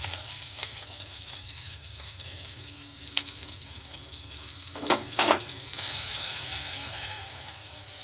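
Shallots and green chillies sizzling in hot oil in a metal kadai as they are stirred with a perforated spoon. There are two sharp knocks of the spoon against the pan about five seconds in.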